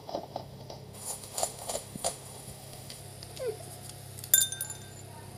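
Puppy eating and moving about at its bowls: light scattered clicks and crunches in the first half, then one sharp, ringing metallic clink against a stainless steel bowl a little before the end.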